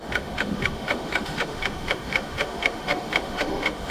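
Steady clock-like ticking, about four ticks a second, even and regular, over a faint steady hum.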